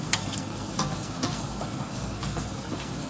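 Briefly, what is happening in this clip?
Steady sizzling hiss with scattered small crackles and clicks, from honey-glazed chicken wings just cooked in an air fryer.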